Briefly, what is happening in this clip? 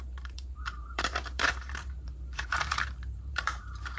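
Irregular plastic clicks, taps and short scrapes from handling a toy RC tank's plastic remote-control transmitter.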